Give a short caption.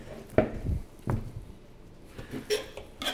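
Boning knife scraping and cutting along lamb rib bones, Frenching a rack of lamb on a cutting board: short, irregular scrapes and light taps of the blade, with pauses between strokes.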